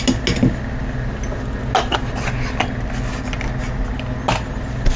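Light clicks and taps of small tools and a solvent dispenser bottle being handled and set down on a workbench. There is a sharper knock about one and a half seconds in and another near the end.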